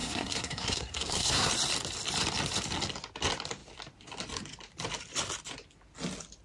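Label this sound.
decorative sprigs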